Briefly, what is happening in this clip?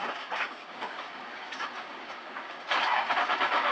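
Turbocharged 2JZ inline-six drift car heard from inside the cabin, mostly off throttle with a rapid rattling clatter.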